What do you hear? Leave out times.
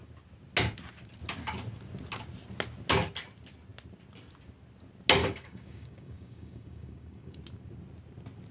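Wood fire burning, its logs crackling with sharp pops and cracks.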